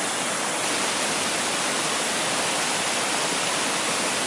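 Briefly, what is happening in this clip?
Fast-flowing mountain creek pouring over a low rocky cascade.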